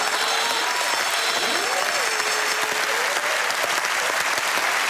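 Studio audience and panellists applauding, with a voice heard over the clapping in the first few seconds.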